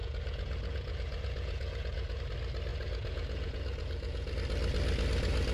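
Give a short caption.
Ultralight trike engine running on the ground.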